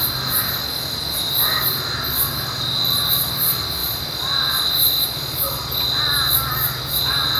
Tanah Rata, Pahang, Malaysia - drone log 20/02/2913
evening ambience above the village
(zoom h2, binaural)